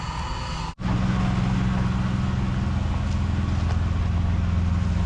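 An engine running steadily at idle, a low even hum that starts abruptly about a second in, after a hard cut from a steadier, hissier mechanical noise.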